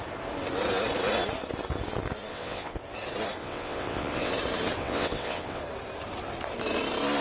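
Suzuki RM125 two-stroke dirt bike engine revving hard and backing off again and again while being ridden, the pitch and loudness swelling and dropping every second or two.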